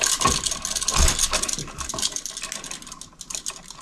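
Gloved hands working electrical wires and a plastic wiring device at an outlet box: a run of small clicks and rustles, with one louder knock about a second in.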